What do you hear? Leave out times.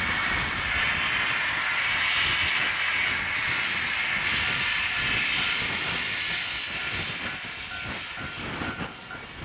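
Japanese KiHa 40/48 diesel railcars running on the track.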